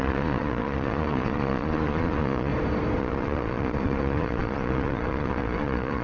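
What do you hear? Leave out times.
Steady outdoor background noise with a faint continuous hum running through it; no distinct event stands out.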